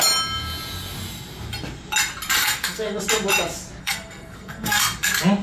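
Hard objects clinking and clattering in irregular knocks, with one sharp ringing clink right at the start.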